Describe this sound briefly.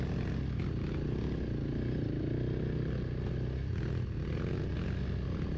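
Dirt bike engines running hard on a steep trail climb.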